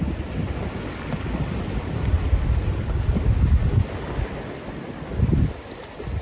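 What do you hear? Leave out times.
Wind buffeting the microphone, an uneven gusting rumble, with small waves washing against the rocky shore underneath.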